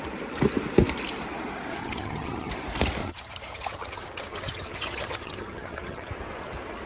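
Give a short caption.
Creek water running steadily.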